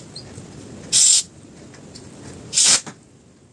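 Gas hissing out in three short bursts as the screw cap of a plastic bottle of home-fermented kvass is eased open. The hiss is the release of carbonation built up by yeast fermentation.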